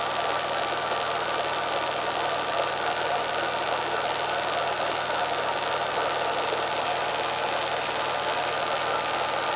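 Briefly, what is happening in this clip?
NGF-110Sh4 milling machine running its spindle in the lowest gear, its motor fed by a frequency inverter at 12 Hz.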